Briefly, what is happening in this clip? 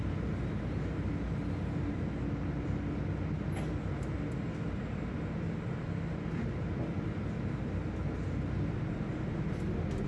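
City bus heard from inside the cabin, its engine running with a steady low hum and rumble.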